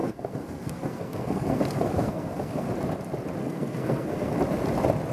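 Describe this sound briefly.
Rumbling wind buffeting the microphone while riding along a wooden boardwalk, mixed with wheels rolling over the planks, with a few faint ticks.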